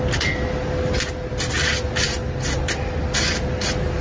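Metalwork on a steel tubular post with a corded handheld tool: about eight short, irregular bursts of harsh hissing noise, some a quarter-second long, over a steady faint hum.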